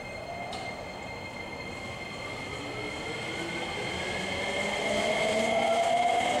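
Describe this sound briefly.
Nagoya Municipal Subway N3000-series electric train pulling out of an underground station. Its motor whine climbs steadily in pitch and grows louder as it gathers speed, over the rumble of the wheels on the rails.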